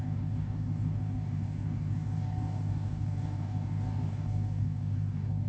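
Dodge Challenger SRT Hellcat's supercharged V8 idling with a steady, deep hum.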